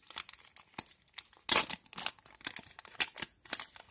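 Plastic and foil packets of nail foil crinkling and rustling as they are handled, in irregular sharp crackles with a longer, louder rustle a little under two seconds in.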